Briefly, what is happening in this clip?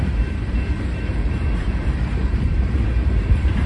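Freight train tank cars rolling past: a steady low rumble of steel wheels on rail.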